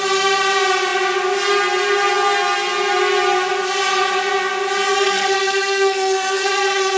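Small quadcopter's four propellers and motors whining steadily in flight, one high buzzing tone whose pitch wavers slightly as the drone holds its position.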